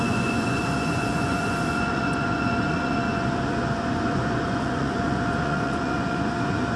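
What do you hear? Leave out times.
Daegu Metro Line 2 subway train running, heard from inside the car: a steady rumble with a constant high whine over it.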